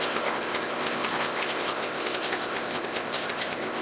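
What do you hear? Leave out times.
Skid steer engine running with the Danuser MegaMixer's hydraulic steel auger turning through wet concrete in the bucket: a loud, steady mechanical din.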